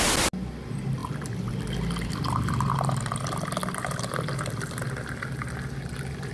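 A loud burst of static hiss that cuts off suddenly about half a second in, then water running and splashing steadily.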